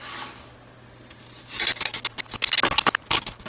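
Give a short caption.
Kitchen knife cutting a green bell pepper and onion on a glass cutting board: the blade strikes the glass in sharp clicks and taps. The clicks come in three bunches.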